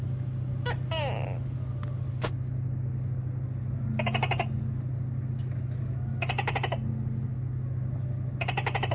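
Tokay gecko calling: a series of short rasping rattles, each about half a second long, repeated roughly every two seconds over a steady low hum. A brief falling squeak comes about a second in.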